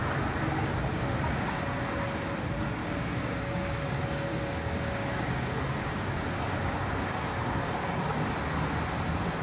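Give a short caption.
Steady outdoor background noise.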